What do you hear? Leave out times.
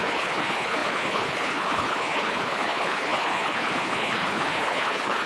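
Steady rushing of river water: an even, unbroken hiss with no distinct knocks or clicks.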